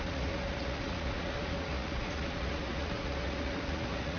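Rotary drum dryer running while it dries palm sawdust, its drum turning with the sawdust tumbling inside. A loud, steady machine noise with a constant hum.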